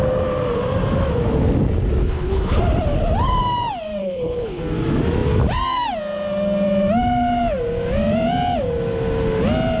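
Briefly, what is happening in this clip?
FPV racing quadcopter's T-Motor brushless motors and propellers on a 6S battery, whining and rising and falling in pitch with the throttle over a steady rush of noise.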